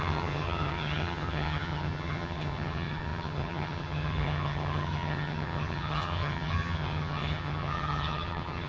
Soundscapes > Urban
City of Ghent 3
Soundscape of the city of Ghent. December 2025. Recorded with Stogie microphones in a Zoom F3.
belgium, ambiance, city, gent